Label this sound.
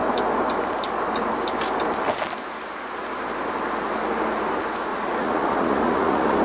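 car interior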